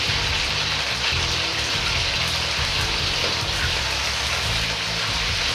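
Chicken pieces deep-frying in oil at about 170 °C in a wok, a steady sizzle as they cook through.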